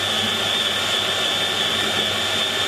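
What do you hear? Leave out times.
Fein KBM 50 Auto magnetic core drill running a 50 mm core bit through metal under its own automatic feed: a steady drilling noise with a strong high whine.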